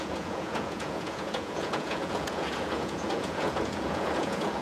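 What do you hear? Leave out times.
Heavy downpour: a steady hiss of rain falling, with a few sharp taps standing out.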